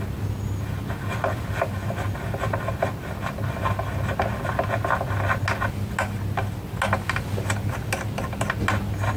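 Ratchet wrench with a socket extension being worked on a bolt, its pawl clicking in short irregular runs that grow louder and closer together in the second half, over a faint low hum.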